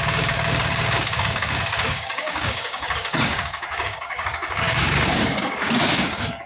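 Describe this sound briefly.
Tractor diesel engine running steadily, powering a raised hydraulic tipping trolley, with a few sharp knocks over it.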